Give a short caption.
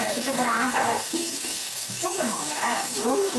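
Sliced onions frying in hot oil in an aluminium pot: a steady sizzling hiss.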